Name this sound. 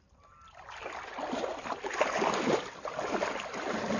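splashing water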